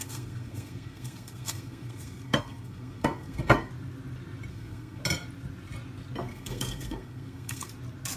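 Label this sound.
dishes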